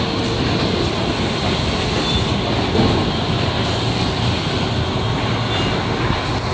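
Steady mechanical running noise of automatic rigid box making machines in production, with a couple of faint, brief high tones.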